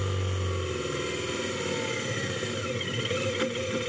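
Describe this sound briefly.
Motorcycle engine running on the move, its pitch climbing as it pulls and dropping back at gear changes several times.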